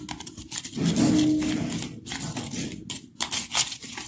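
A spoon stirring and scraping thick screen-printing ink around a plastic bowl, in irregular scrapes and clicks. A brief low-pitched sound about a second in.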